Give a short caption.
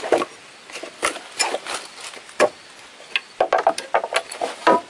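Machete blade striking and cutting into green bamboo poles.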